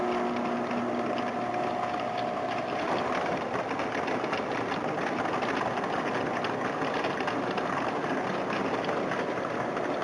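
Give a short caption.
S gauge model train running: the steady hum of the two diesel switcher locomotives' motors, with the cars' wheels rolling and clicking over the tinplate track. Steady tones in the hum fade in and out as the locomotives pass.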